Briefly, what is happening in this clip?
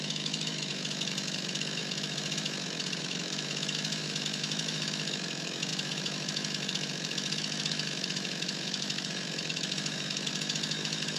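Stihl two-stroke chainsaw idling steadily, with no revving.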